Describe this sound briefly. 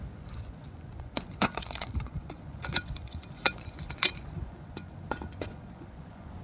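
Sharp metallic clicks and clinks as the metal head cover is unfastened and lifted off an artillery aiming circle on its tripod.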